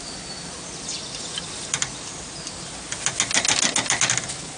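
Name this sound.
water bottle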